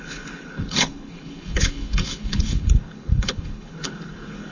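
Razor blade scraping excess DryDex spackle flat on a 3D-printed plastic rifle, around the trigger guard. It makes faint, short scrapes and taps at irregular intervals.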